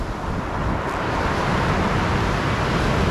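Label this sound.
sea waves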